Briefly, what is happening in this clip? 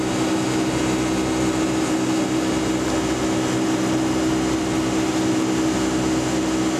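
Boeing 757-232's Pratt & Whitney PW2000-series turbofan engines heard from inside the cabin over the wing during the climb after takeoff.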